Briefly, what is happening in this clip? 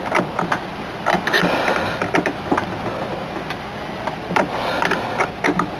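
Metal wrench clicking and clinking on the clamp bolt of a chrome battery terminal as the bolt is tightened, in irregular short clusters of clicks.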